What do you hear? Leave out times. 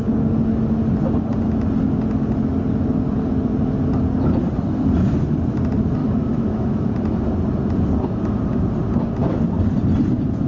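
Bus engine and road noise heard from inside the moving bus: a steady, even drone with a constant low hum.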